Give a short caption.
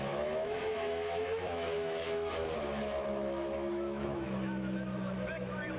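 Supercharged drag car's engine at full throttle down the strip.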